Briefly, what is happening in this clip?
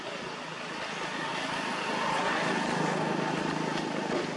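A motor vehicle passing by.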